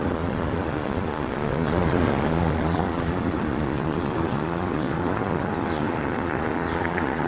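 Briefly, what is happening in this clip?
Steady road traffic noise heard from a vehicle moving along a busy road, engines running and tyres on tarmac.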